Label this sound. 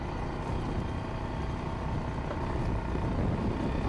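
motorcycle engine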